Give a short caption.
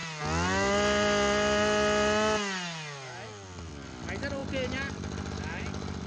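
Mitsubishi TL26 two-stroke brush-cutter engine, running bare off its shaft.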